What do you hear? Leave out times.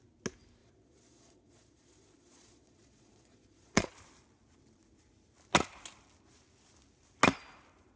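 Axe splitting firewood on a chopping stump: a series of sharp strikes into wood, two lighter ones first.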